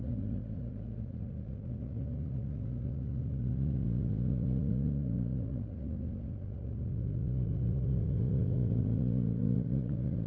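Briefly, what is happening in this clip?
BMW R1250GS Adventure's boxer-twin engine under way, its note rising with the throttle and falling away again several times, with short dips in level where the rider shifts gear or rolls off for a bend.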